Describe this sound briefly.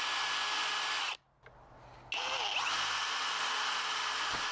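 Cordless drill boring a keyhole through an old oak door with a blunt 10 mm bit.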